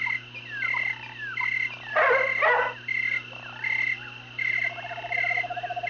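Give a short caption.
Night-time swamp and forest sounds.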